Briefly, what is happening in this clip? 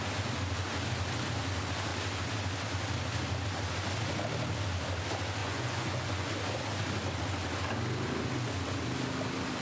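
Fast creek water rushing over rocks close by, with an ATV engine running low and steady underneath as the quad wades up the stream.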